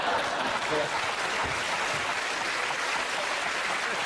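Studio audience applauding and laughing, a steady wash of clapping with laughter through it.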